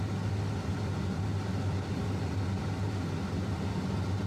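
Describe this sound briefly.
John Deere X9 combine harvester running steadily while harvesting wheat, heard from inside its cab: an even, low hum that holds the same pitch throughout.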